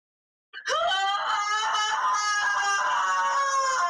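A long, loud, high-pitched scream that starts about a second in and holds at one pitch.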